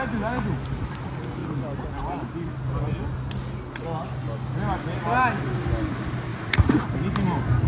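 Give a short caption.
Volleyball being hit by players' hands and forearms in a casual outdoor game.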